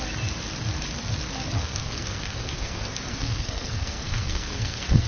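Steady rain falling, an even hiss, with soft low thuds throughout and one louder dull thump near the end.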